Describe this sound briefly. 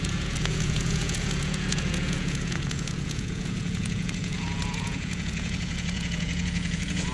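Molten aluminum crackling as it is poured into a fire ant mound and meets the soil, with scattered sharp pops over a steady low hum.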